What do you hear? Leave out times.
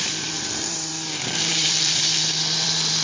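Husqvarna 535iFR battery-powered string trimmer running at steady speed, a constant electric hum under the swishing hiss of its spinning line cutting through tall grass. The hiss swells and fades as the head sweeps through the grass, with a few short knocks where the line strikes thicker clumps.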